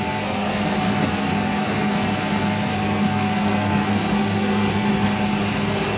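Twin-screw food extruder line for puffed snacks running under test: a steady machine hum with a low drone and fainter higher tones over a constant hiss.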